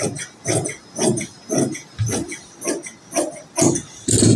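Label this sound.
scissors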